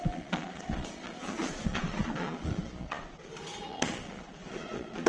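Irregular clicks, taps and knocks of plastic fairing parts and tools being handled as the headlight, windshield and visor assembly of a Yamaha R15 V2 is taken apart.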